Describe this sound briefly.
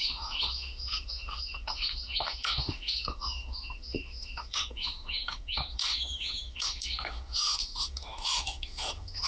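Close-miked chewing of a frozen red ice pop.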